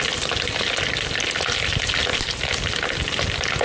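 Shrimp tempura deep-frying in a pot of hot oil: a steady, dense crackle of small pops, with one sharper pop about halfway through.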